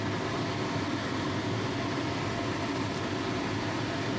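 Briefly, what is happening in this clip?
Steady mechanical hum of a fan or motor running.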